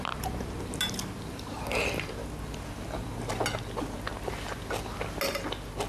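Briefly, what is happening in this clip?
Metal spoon and fork clinking and scraping on a ceramic plate of rice, with eating and chewing sounds between the clinks.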